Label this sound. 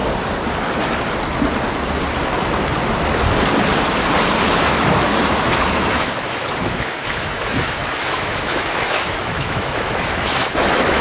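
sea waves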